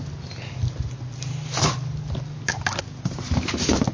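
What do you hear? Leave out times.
Cardboard box and packaged parts being handled: irregular rustles, knocks and clicks as items are moved about, over a steady low hum.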